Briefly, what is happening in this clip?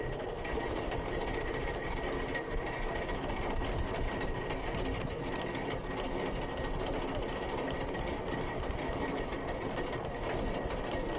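Machinery aboard a Saladin armoured car running with a fast, even mechanical clatter and a thin steady whine.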